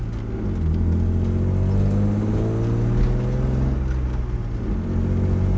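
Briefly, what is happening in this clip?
BMW E36 328i's M52 2.8-litre straight-six, running catless through a cheap muffler, accelerating hard through the gears, heard from inside the cabin.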